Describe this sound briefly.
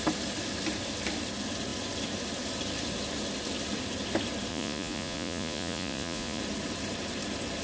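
Chicken pieces sizzling as they fry in a nonstick frying pan.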